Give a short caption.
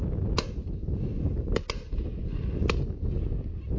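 Wind buffeting an action-camera microphone: a loud, steady low rumble.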